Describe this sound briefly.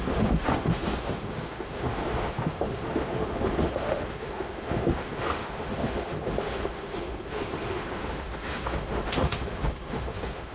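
Stiff PVC rainwear rustling and crinkling as a heavy green rain slicker is pulled on over a shiny PVC hooded raincoat, with irregular swishes and a few short, sharper crackles.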